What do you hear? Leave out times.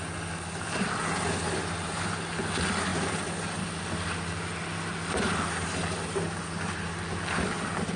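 Wooden spoon stirring chunks of liver and carrots in an aluminium pot.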